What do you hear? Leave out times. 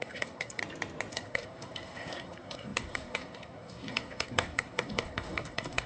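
Straining jaggery syrup: a few clinks and knocks of a steel pan and spoon against a steel bowl.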